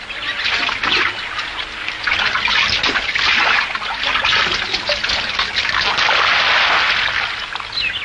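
Water splashing and pouring in several surges, the longest about six seconds in, with birds chirping.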